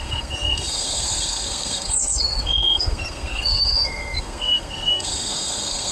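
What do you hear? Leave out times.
A mated pair of dark-backed weavers duetting to hold their territory.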